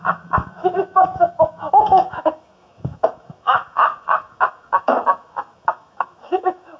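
A person laughing in runs of quick, repeated 'ha' bursts, broken by short pauses.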